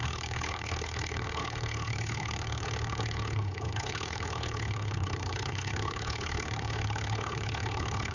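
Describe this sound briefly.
Clark CA-1 airborne bulldozer's four-cylinder water-cooled Waukesha FC engine running steadily while the little tracked dozer is driven.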